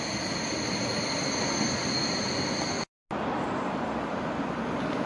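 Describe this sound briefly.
TGV high-speed trains passing at low speed.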